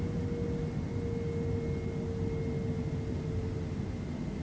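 Boeing 767 turbofan engines heard from inside the passenger cabin, running steadily: a deep rumble with a steady hum over it that drifts slightly lower in pitch.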